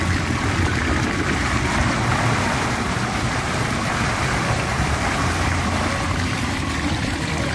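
Water gushing steadily out of a bamboo pipe and splashing onto a mesh net stretched on a bamboo frame.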